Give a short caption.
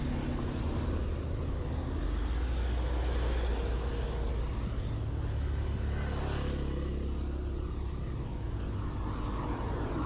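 Wind buffeting an action camera's microphone on a moving road bike.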